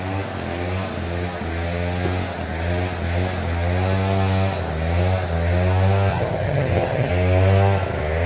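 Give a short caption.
A small engine running, its pitch rising and falling over and over as it grows steadily louder.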